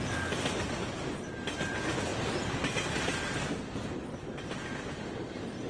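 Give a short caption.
Double-stack container well cars of a freight train rolling past at speed: a steady rumble of wheels on rail, with scattered sharp clacks as the wheels cross rail joints.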